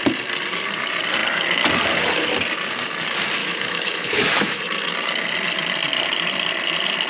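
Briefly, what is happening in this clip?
Motorized drain-cleaning machine (power snake) running steadily with a mechanical rattle, its cable working through a kitchen drain line clogged with grease.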